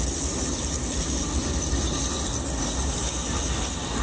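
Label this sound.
tram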